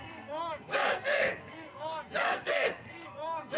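Crowd of protesting doctors chanting a slogan in call and response: one voice calls out, and the group answers with two loud shouted beats. The cycle repeats three times, about every one and a half seconds.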